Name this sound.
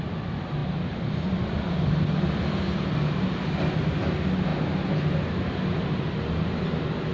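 traffic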